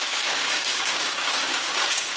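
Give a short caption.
A plastic shipping bag crinkling and rustling as it is handled and pulled open by hand, an irregular crackle that keeps going with little pauses.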